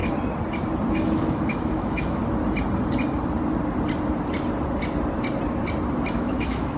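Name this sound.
woodpecker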